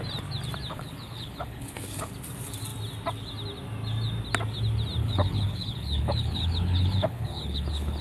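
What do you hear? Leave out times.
Baby chicks peeping continually in quick, high, short chirps, over the low clucking of their mother hen, with scattered short clicks.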